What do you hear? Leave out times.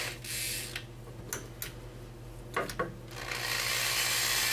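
Angle drill boring a pilot hole into a broken half-inch bolt for a screw extractor. It runs in short spells with clicks and knocks between them.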